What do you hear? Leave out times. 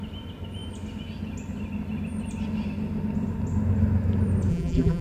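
Woodland birds calling.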